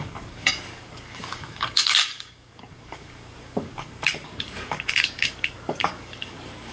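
Dungeness crab leg shells being cracked and snapped apart by hand: a string of sharp cracks and crunches, the loudest about one and a half seconds in.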